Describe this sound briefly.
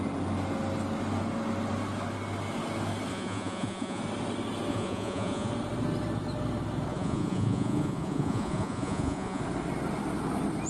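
Heavy diesel trucks driving past at close range, engines running with tyre and road noise, one after another.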